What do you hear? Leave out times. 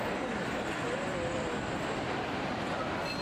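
Loud, steady rumble of a busy airport kerbside.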